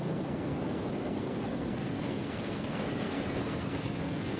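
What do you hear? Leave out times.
Motorboats running at planing speed: a steady engine hum under the rush of water and wind.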